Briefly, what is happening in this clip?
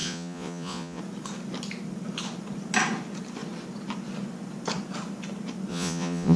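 Close-up chewing of a lettuce leaf wrap: soft crunches and wet mouth clicks over a faint steady hum.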